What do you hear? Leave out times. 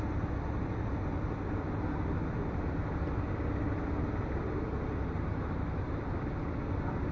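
A river ferry's engine drones steadily on a vehicle crossing, with people's voices in the background.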